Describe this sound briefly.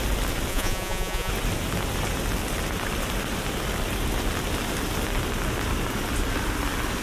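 Steady rain falling, with many individual raindrops ticking sharply close by, over a low rumble.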